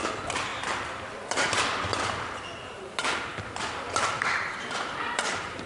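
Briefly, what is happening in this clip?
Badminton rally.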